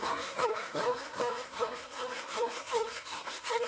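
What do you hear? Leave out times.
Japanese dozuki pull saw cutting a strip of wood held in a vise, in rapid, even back-and-forth strokes.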